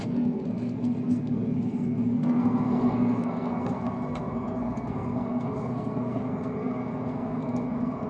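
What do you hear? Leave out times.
Cabin sound of a diesel railcar under way: a steady running drone with a low engine hum and scattered sharp clicks.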